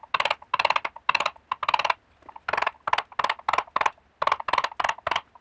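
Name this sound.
wood carving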